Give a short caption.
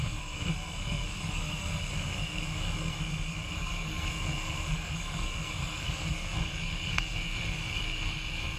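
Kawasaki Ultra 150 jet ski's three-cylinder two-stroke engine running at a steady cruise, with a heavy low rumble and faint steady whine underneath.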